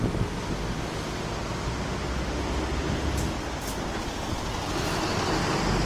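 City road traffic passing an intersection: a steady rush of engine and tyre noise with a low rumble, a bus among the vehicles.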